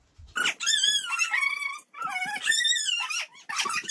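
A dog whining: three long, high-pitched whines that waver up and down in pitch, the first starting about half a second in.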